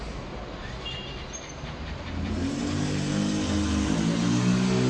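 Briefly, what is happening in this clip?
Steady street traffic noise.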